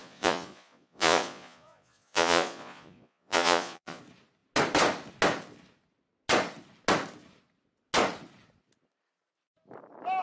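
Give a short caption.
Rifle shots on an outdoor range.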